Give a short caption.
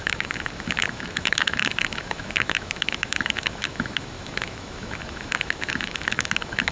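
Rain pattering close to the microphone.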